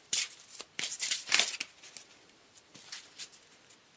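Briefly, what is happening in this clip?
Oracle card deck being shuffled by hand.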